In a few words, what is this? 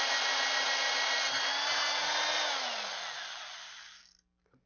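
electric drill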